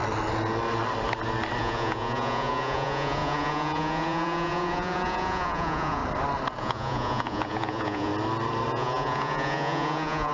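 A KA4 racing kart's 100cc two-stroke engine heard onboard under race load. Its pitch climbs steadily for several seconds as it accelerates, drops about five and a half seconds in as it slows for a corner, then climbs again, with another short dip near the end.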